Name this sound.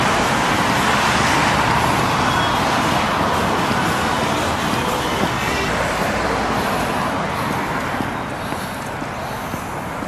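traffic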